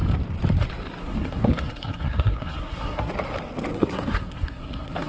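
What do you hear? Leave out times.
Wind buffeting the microphone, with the rumble and clatter of a mountain bike rolling over rough trail.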